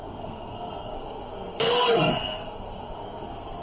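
A man gives one short, loud cough to clear his throat about two seconds in.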